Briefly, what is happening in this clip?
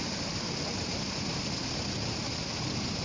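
Water from a plaza fountain spilling over its curved rim into the basin, a steady rushing splash, with a low rumble of city traffic underneath.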